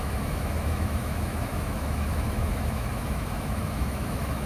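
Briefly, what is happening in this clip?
Shallow stream water running and splashing over flat stones in a steady rush.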